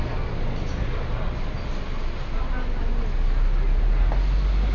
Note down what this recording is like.
walking in the Street, Environmental sounds, Traffic Sound, Walking through a variety of different kinds of shops, Binaural recordings, Zoom H4n+ Soundman OKM II